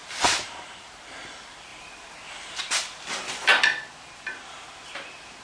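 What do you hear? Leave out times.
Screwdriver knocking and scraping against a 14-inch wood bandsaw's wheel as the old tire is pried off the rim.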